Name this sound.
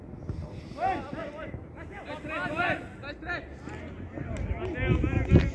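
shouting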